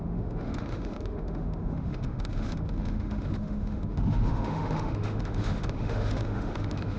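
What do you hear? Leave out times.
Car interior noise while driving slowly: a steady engine and road rumble.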